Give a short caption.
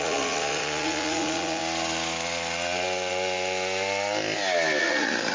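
Four-stroke 105 cc petrol chainsaw with a 30-inch bar idling steadily.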